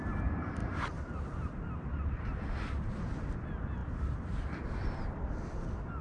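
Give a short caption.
Small clicks and rustles of fishing tackle being handled as a two-hook flapper rig is baited with squid strip, over a steady low rumble of wind and water.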